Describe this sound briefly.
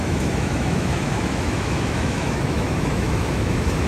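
Water rushing through the open spillway gates of a river barrage: a steady, dense rush of white water whose tone shifts slightly a few times.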